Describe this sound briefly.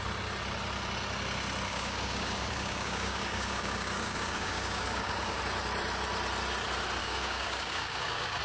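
Diesel tractor and backhoe loader engines running steadily.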